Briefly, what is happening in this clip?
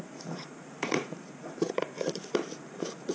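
Irregular clicks and knocks of plastic seasoning containers being handled: a shaker cap worked and containers tapped down on the countertop.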